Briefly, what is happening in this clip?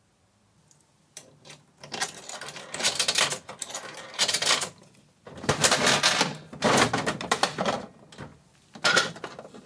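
Gachapon capsule vending machine's dial being turned by hand, its mechanism clicking and clattering in several loud bursts as a chocolate egg is dispensed.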